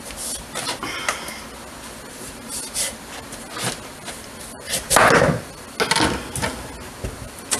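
A large kitchen knife cutting a raw pumpkin: faint scraping strokes as the peel is shaved off, then a sharp chop through the flesh onto the cutting board a little after halfway, followed by a couple of lighter knocks.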